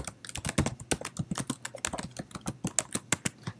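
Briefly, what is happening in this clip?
Typing on a computer keyboard.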